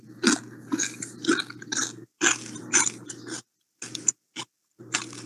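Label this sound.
chewing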